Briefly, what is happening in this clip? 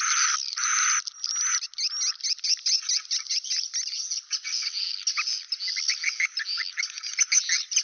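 A colony of edible-nest swiftlets chattering and twittering, with many overlapping chirps and trills. It is a swiftlet-farming lure recording of the kind played to draw young birds into a new swiftlet house.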